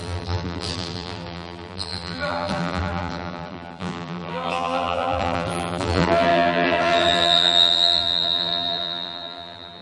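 Futsal play in a reverberant sports hall: trainers squeaking on the court floor and the ball being kicked, with players shouting. As a player goes down, the shouting rises, and a long shrill referee's whistle blast sounds near the end.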